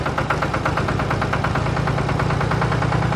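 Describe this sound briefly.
Tractor-style engine running with a rapid, even knock.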